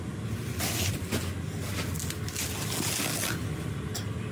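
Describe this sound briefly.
Bubble wrap and packing rustling and crinkling as a cut-glass tumbler is unwrapped, in several bursts.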